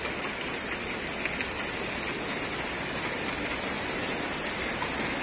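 Heavy rain falling steadily on wet ground and puddles, an even, constant hiss.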